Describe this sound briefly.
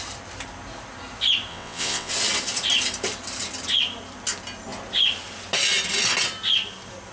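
Lit charcoal briquettes clattering and scraping as they tumble from a chimney starter onto a cast-iron Dutch oven lid.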